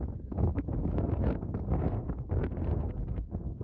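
Mountain wind buffeting the microphone: loud, gusty rumbling noise that swells and dips throughout.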